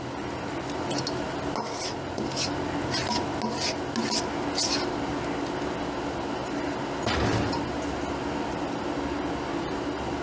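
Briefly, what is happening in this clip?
A metal spoon knocking and scraping dumpling dough out of a stainless steel mixing bowl.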